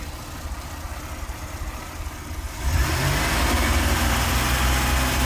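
A Chevrolet Astro van's 4.3-litre V6 idles, then is revved up about two and a half seconds in and held at higher revs. It runs smoothly with a newly fitted fuel-injector spider assembly, no longer misfiring.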